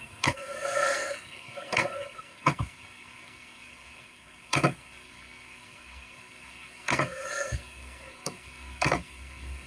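Sharp single clicks at a computer, about seven of them spaced irregularly, as keys or mouse buttons are pressed.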